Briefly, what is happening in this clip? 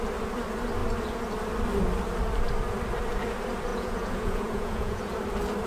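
Many honey bees buzzing around a feeder: a steady hum of wings, with single bees flying close past several times, each swelling louder and bending in pitch as it goes by.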